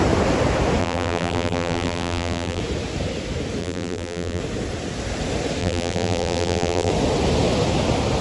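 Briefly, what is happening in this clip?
Ocean surf.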